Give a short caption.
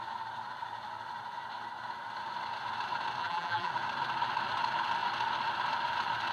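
Recorded Class 50 diesel sound from a model locomotive's DCC sound decoder, played through its small onboard speakers.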